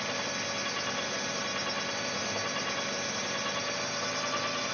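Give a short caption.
Small benchtop metal lathe switched on and running, its motor and drive giving a steady whine as the chuck spins.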